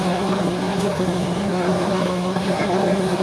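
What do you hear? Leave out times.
A steady low hum throughout.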